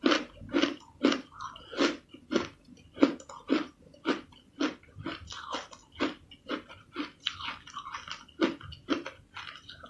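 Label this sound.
chewing ice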